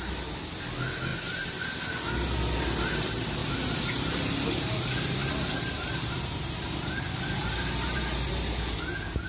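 Steady rushing hiss in a street wrecked by a gas explosion, with groups of short, high chirps repeating over it and a low rumble that swells twice.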